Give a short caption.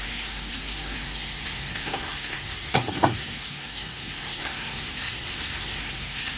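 Whole shrimp sizzling in hot oil and garlic in a frying pan, stirred with a spatula that knocks sharply against the pan several times.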